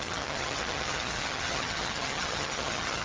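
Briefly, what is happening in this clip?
Steady rain falling.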